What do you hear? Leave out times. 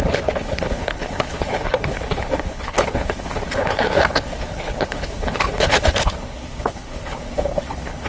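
Utility razor knife scraping and cutting the rotted old surround off a subwoofer woofer's metal basket and cone.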